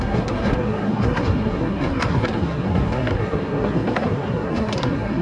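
Steady rushing outdoor noise, with faint short clicks scattered through it.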